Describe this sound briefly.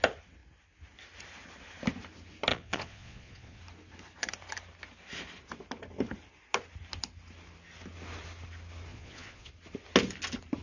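Irregular light clicks and knocks throughout: hands pressing a Ford Explorer's rubber door weather seal and its push-in clips into place, mixed with the camera being handled. A low steady hum sits underneath.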